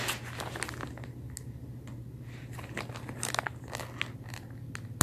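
Clear plastic zip-top bag crinkling and crackling as it is handled, with scattered small clicks and one sharp click near the end.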